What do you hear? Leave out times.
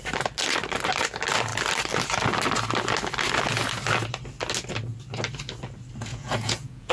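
Plastic packaging bag being pulled at, torn open and handled.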